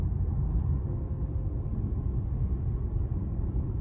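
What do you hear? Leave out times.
Steady road and engine rumble of a car driving at highway speed, heard from inside the cabin.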